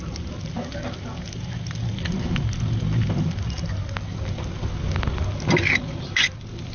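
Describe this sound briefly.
Hot oil sizzling and crackling steadily as skewered corn sticks deep-fry in a small steel pan.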